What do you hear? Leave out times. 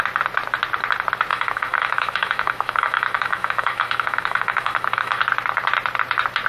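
Typing on a TX66 custom mechanical keyboard with lubed switches.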